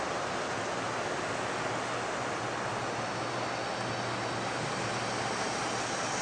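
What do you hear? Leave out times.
Model trains running around a layout: a steady rolling whir and rumble from the track.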